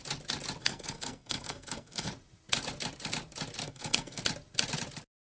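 Typewriter typing: a quick run of sharp keystrokes with a short pause about halfway, stopping shortly before the end.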